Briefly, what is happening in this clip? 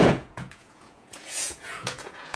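Irregular knocks, bumps and clatter of things being handled close to the microphone in a small room.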